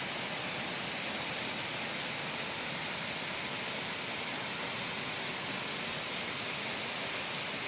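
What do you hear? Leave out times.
Heavy rain downpour, a steady dense hiss, with rainwater pouring off the tiled roof and running down outdoor steps.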